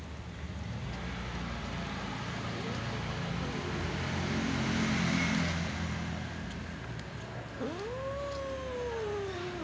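A domestic cat gives one long drawn-out call late on, rising and then sliding slowly down in pitch for over two seconds, after a short, fainter call about three seconds in. A steady low background noise runs underneath.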